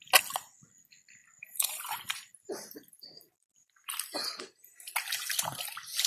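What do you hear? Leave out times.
Hands groping through shallow muddy water, squelching and splashing in short, irregular bursts.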